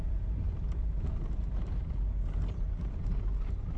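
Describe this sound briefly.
Vehicle driving over a very rough road, heard from inside the cabin: a steady low engine and road rumble with frequent knocks and rattles as it jolts over the bumps.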